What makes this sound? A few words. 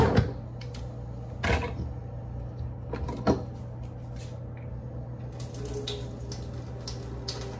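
can opener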